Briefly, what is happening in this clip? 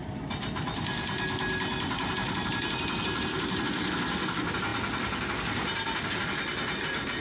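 Pakistan Railways HBU-20 diesel-electric locomotive pulling a passenger train out of a station at low speed, its diesel engine running steadily.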